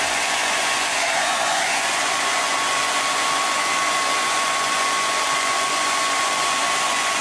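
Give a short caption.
Handheld blow dryer running steadily on heat, a rush of air with a thin steady whine over it.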